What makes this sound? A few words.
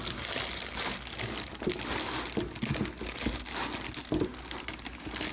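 plastic wrapping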